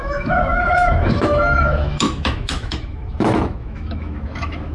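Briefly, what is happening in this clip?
Metal knocks and clanks as a steel rod is worked into a bench vise.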